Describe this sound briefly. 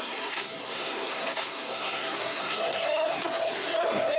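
A steel shovel scraping into gravel and pebbles.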